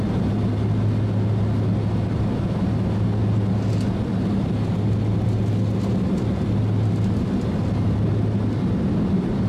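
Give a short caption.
Steady engine noise inside a jet airliner's cabin, a constant low hum over a rushing background that neither rises nor falls.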